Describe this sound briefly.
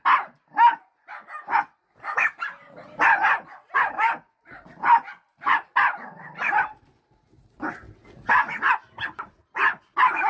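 Several miniature pinschers barking: short, sharp barks in quick runs that often overlap.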